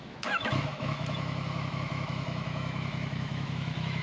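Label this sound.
motorcycle engine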